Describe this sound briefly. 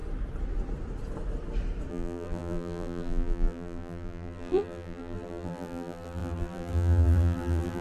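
Car on the move: steady road noise and engine rumble.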